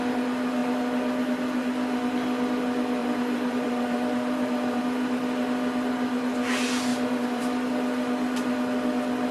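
Dell PowerEdge R710 server running with a steady hum and whine from its cooling fans. A brief soft rush of noise comes about six and a half seconds in.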